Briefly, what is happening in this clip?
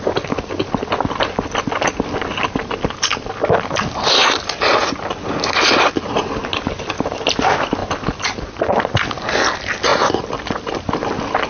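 Close-miked eating: biting into and chewing a battered green pepper stuffed with beef, in irregular bites and chews.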